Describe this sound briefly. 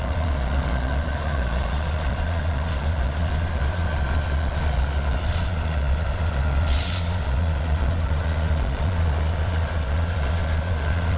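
Norfolk Southern freight train passing, its diesel locomotives including the Erie heritage EMD SD70ACe going by: a loud, steady rumble of engines and steel wheels on rail.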